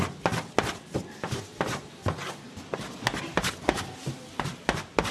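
Plastic dough scraper chopping through dough and knocking on a metal worktable: a quick, irregular run of sharp taps, about two or three a second, stopping near the end.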